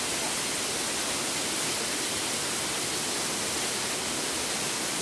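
A waterfall's steady, loud rushing, an even hiss of falling water with no breaks.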